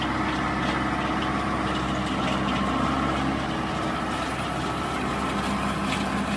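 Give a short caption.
John Deere 5420 tractor's diesel engine running steadily under load, driving a Vigolo TST-250 mulcher rotor.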